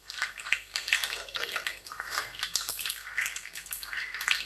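Mustard seeds and dry red chillies sizzling in hot oil, with a dense, irregular crackle of small pops as the seeds splutter.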